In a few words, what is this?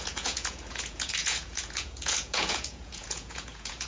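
plastic bag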